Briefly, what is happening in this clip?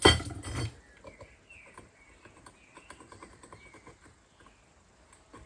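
Light scratching and clicking of a metal scriber marking a steel square tube.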